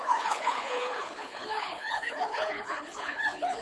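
Chatter of a large seated crowd, mostly women, talking over one another in a big hall.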